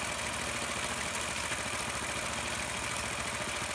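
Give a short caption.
Small petrol engines of miniature ridable locomotives idling and running, in a series of short spliced clips that change suddenly.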